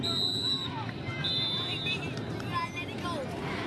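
Two short, steady referee's whistle blasts, about a second apart, over the continuous chatter of a stadium crowd.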